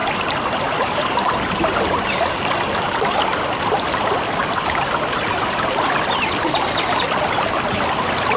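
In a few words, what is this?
river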